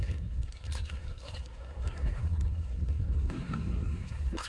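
River water sloshing and lapping around people wading chest-deep, with a steady low rumble underneath.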